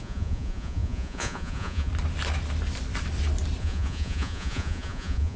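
Wedge shoes being handled and set down: a few light knocks and taps, the sharpest about a second in, over a low steady hum.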